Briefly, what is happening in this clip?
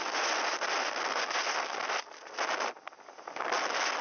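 Wind buffeting the microphone of a helmet-mounted camera on a motorcycle at highway speed: a loud, steady rush that briefly dips several times.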